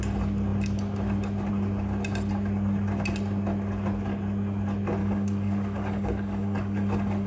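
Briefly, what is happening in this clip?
Midea front-loading washing machine running a wash tumble.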